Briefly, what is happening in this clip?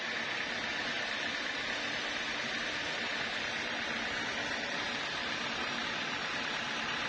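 Band sawmill running steadily, its blade sawing boards from a log of kayu merah jawa (Javanese red wood).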